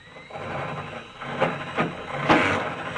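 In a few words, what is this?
hole saw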